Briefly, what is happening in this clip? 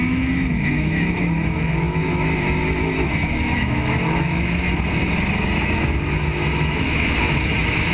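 Dodge Viper's V10 engine heard from a camera mounted on its hood.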